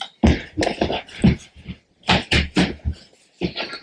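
Paper cards and a cardboard watch box being handled: an irregular run of short taps, clicks and rustles with brief pauses between them.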